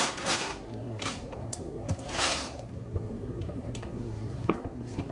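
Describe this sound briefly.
Kitchen counter handling noises.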